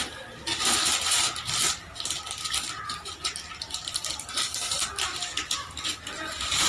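Chopsticks and sellotape being handled: a scatter of soft clicks and rustles, with a louder rustle near the end.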